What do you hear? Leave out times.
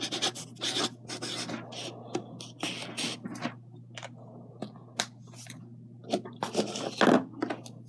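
Marker writing: a run of short, scratchy pen strokes.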